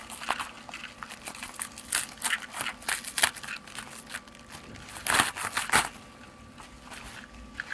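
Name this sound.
bubble wrap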